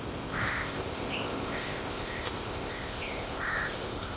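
Steady, high-pitched insect chorus droning in the trees, with a few faint short chirps scattered through it.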